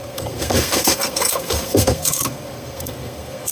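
Light metallic clicks and clinks from a small open-end spanner and brass hot-end parts being handled at a 3D printer's heater block. Most come in the first two and a half seconds, the loudest about two seconds in, with one more click near the end.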